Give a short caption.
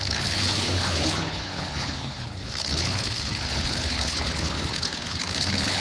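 Several demolition-derby compact cars' engines running and revving at once, loud, their pitch rising and falling.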